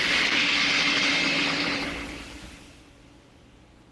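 Pineapple juice poured into a hot sauté pan of corn and oil, hissing loudly at once and dying away over about three seconds; the liquid deglazes the pan and starts steaming the corn.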